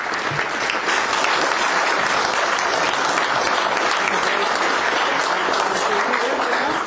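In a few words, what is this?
audience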